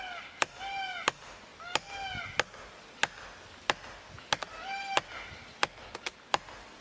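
Plastic felling wedge being hammered into the back cut of a dead tree: about a dozen sharp strikes, roughly one every two-thirds of a second, coming quicker near the end. The wedge is being driven in to lift the tree over its hinge and send it the way it is meant to fall.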